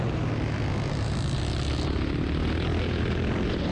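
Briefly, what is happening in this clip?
Yamaha racing quad's engine at race pace, heard from on board, its pitch rising and falling as the throttle is worked through the corners, with a steady rush of wind noise.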